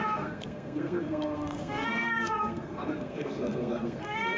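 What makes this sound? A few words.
cat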